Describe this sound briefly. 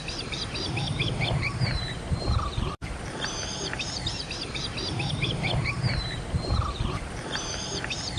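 Pheasant-tailed jacana calling: about ten loud nasal calls in a regular series, each wavering in pitch. After a short break, a bronze-winged jacana gives fainter, repeated falling whistled calls.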